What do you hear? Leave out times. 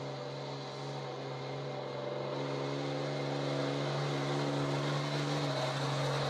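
A vehicle engine running hard, its low hum stepping in pitch a few times.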